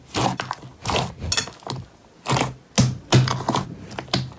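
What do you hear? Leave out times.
Hands pressing, squeezing and poking slime: a fast, irregular run of sticky clicks and pops.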